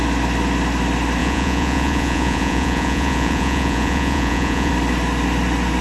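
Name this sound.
excavator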